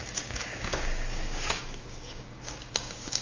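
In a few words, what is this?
card sleeves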